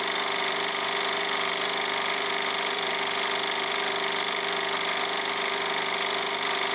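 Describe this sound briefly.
Film projector running: a steady whir with a rapid, even clatter from its mechanism, unchanging throughout.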